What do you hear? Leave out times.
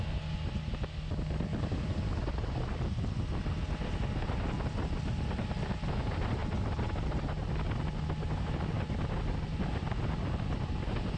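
Motorboat running at speed: a steady engine drone mixed with wind buffeting the microphone and the rush of the wake.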